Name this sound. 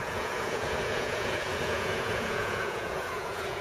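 diesel locomotive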